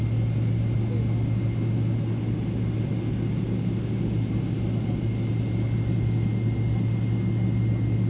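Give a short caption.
Cabin noise inside a Boeing 777-300ER taxiing: the steady hum of its GE90 jet engines at low power, with a thin steady high whine over the rush of air.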